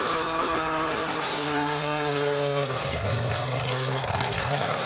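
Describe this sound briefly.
Pro stock mini truck's engine at full throttle under load while pulling a sled.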